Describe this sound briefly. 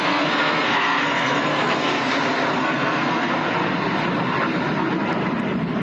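A formation of military jets passing overhead.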